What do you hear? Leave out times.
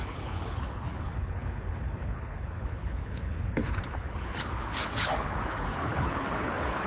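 Steady city road traffic noise with a low rumble.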